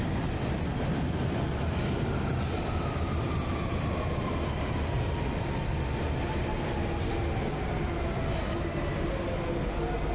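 London Underground tube train pulling into the platform: a loud steady rumble and rush of the cars passing close by, with a motor whine that falls slowly in pitch as the train slows to a stop.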